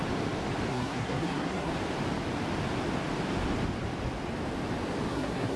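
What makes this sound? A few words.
dam water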